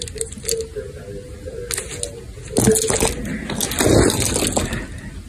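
Mostly near silence, broken by faint handling noise of small plastic push-along toys being put down and picked up: a few clicks, then short rustling and knocking about two and a half seconds in and again around three and a half to four and a half seconds in.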